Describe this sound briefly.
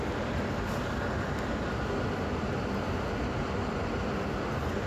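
R160A subway train running on the rails, a steady heavy rumble of wheels and car body.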